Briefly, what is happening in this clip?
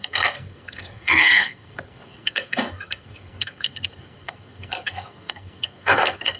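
A plastic toy locomotive being taken apart by hand with a small screwdriver: irregular clicks, taps and short scraping rustles of plastic parts and small screws being handled.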